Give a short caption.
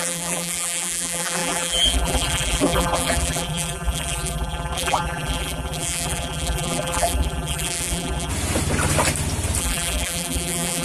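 Cassava leaves being swished and rinsed in a basin of water, with light splashing.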